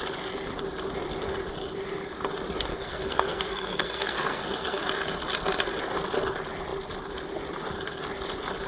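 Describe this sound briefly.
A mountain bike rolling over a dirt trail: a steady hum and rumble from the knobby tyres, with scattered short rattles and knocks as it goes over bumps.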